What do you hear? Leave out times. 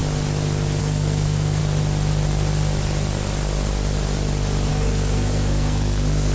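Steady hiss with a low, constant electrical hum: the noise floor of an old film or tape transfer, with no distinct events.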